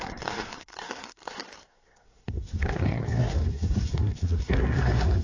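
Loud, low-pitched animal calls: one call at the start, then a longer run of calls from about two seconds in.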